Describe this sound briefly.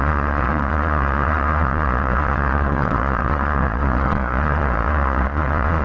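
Stock exhaust of a Hyundai i20 Elite's 1.2-litre four-cylinder petrol engine while the car is under way, heard from beneath the rear bumper with heavy road and wind noise.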